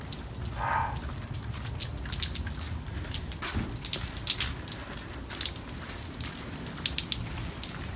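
Rain falling, with many separate sharp raindrop hits and drips close by. A brief higher-pitched sound comes about half a second in.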